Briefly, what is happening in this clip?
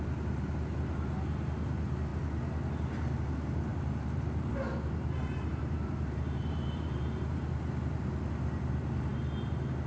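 Diesel engine of a heavy crawler construction machine running steadily, a low even drone.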